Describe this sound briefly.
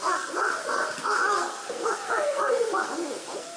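Two barred owls calling together in a rapid, overlapping run of hoots and cackling notes, with several longer notes sliding down in pitch, typical of a pair's duet.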